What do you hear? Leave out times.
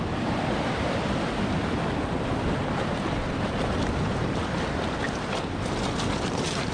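Wind buffeting the microphone over choppy sea surf breaking against the rocks of a jetty, a steady rushing noise.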